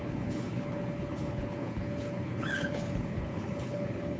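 Steady drone of a bounce house's inflation blower, with a constant hum in it. A little over halfway through, a child gives one short high squeal.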